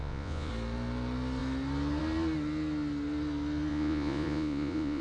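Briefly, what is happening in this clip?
KTM Duke 390's single-cylinder engine accelerating the motorcycle.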